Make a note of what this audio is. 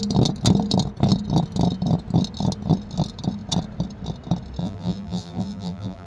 Soundscapes > Indoors
I shacked the earthen pot on hard surface and pot started waving and moving both side.